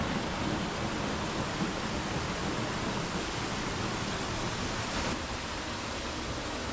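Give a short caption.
Waterfall: a steady, heavy rush of falling water.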